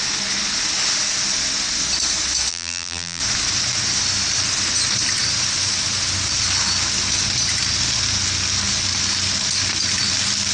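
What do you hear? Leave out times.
Automatic hamburger bun packing machine running.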